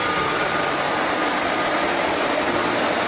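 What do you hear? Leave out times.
Jelly filling and sealing production line running: a steady, even mechanical noise with a hiss, and a few faint held tones over it.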